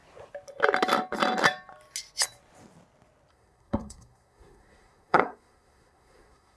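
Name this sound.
metal clinks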